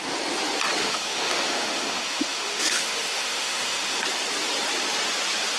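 Steady outdoor hiss of forest ambience, with three sharp clicks about a half, two and a half and three and a half seconds in.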